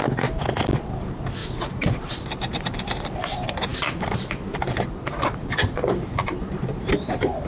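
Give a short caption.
Hook coil spring compressors and hand tools being handled on a car shock absorber's coil spring.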